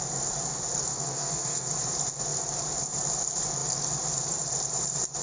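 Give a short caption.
Onions and blended dried-chilli paste sizzling in hot oil in a wok while being stirred with a spatula: a steady, loud sizzle, with a low hum underneath.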